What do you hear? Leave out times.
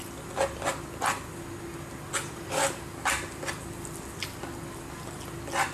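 Close-up mouth sounds of eating rice and milkfish by hand: chewing with wet lip smacks, about ten short clicks spread irregularly over a steady low hum.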